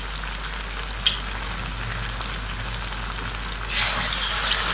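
Batter-coated rohu fish pieces deep-frying in hot mustard oil: a steady sizzle with scattered crackles. About four seconds in, the sizzle suddenly gets louder as another battered piece goes into the oil.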